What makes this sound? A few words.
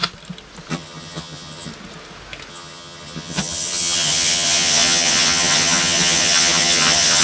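water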